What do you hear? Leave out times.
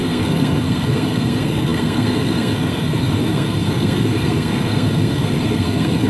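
Webasto Thermo Top V diesel heater running with its flame lit: a steady combustion-fan and burner noise that holds even throughout.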